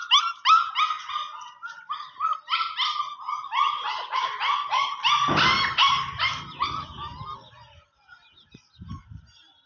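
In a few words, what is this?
animal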